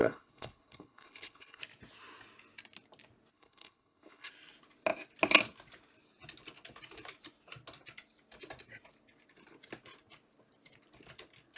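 Light clicks, taps and rustles of trading cards and rigid plastic card holders being handled on a desk mat, with one sharper knock about five and a half seconds in.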